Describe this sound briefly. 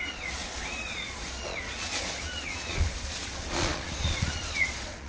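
Kitten mewing over and over.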